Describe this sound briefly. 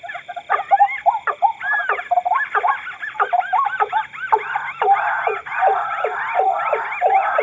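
Looped lure recording of rail calls mixed together: white-breasted waterhen, watercock and tikusan crake.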